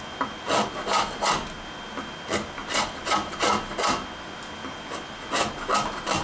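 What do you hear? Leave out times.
Curved drawknife cutting across a wooden board clamped in a vise: short scraping cuts in quick runs of three to five strokes.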